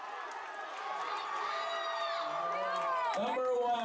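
Football crowd in the stands cheering and yelling as a long pass play goes for a touchdown, with several voices shouting over the noise.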